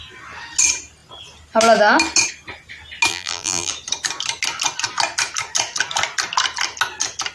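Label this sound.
whisking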